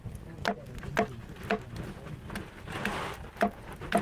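A blade chopping on wood: six sharp strokes in two runs of three, about half a second apart, with a short rustle between the runs.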